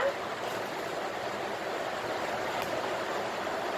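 A steady, even rushing noise in the background, with one faint click about three seconds in.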